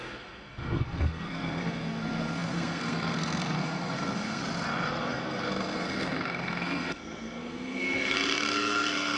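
Off-road race truck engines running on the street circuit, one held at a steady pitch for several seconds. A couple of low thumps come about half a second in, and near the end an engine revs up with rising pitch as a truck accelerates.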